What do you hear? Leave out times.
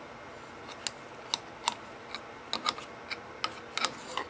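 Small open-end spanner clicking against the nut on a threaded rod as the nut is turned and the spanner is refitted a bit at a time: light metallic clicks, irregular.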